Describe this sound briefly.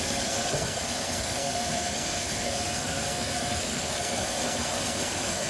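Sawmill band-saw headrig running with a steady, even mechanical drone.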